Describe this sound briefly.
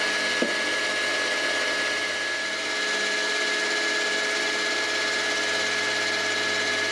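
Deckel G1L pantograph engraving machine's spindle driving a small end mill along the edge of a wooden template board.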